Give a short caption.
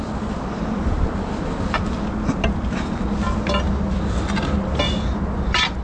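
Steel pry bar clinking against limestone rock several times, each strike a short sharp knock with a brief metallic ring.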